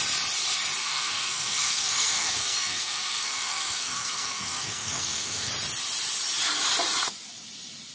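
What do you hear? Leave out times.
Plasma cutting torch on a CNC gantry machine with a 200 A plasma source, cutting steel flat bar: a loud, steady hiss.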